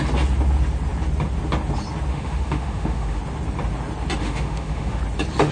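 A metal spoon scraping and clinking against a small metal saucepan while instant noodles with vegetables and egg are stirred, in scattered short knocks, the sharpest about five and a half seconds in, over a low steady rumble.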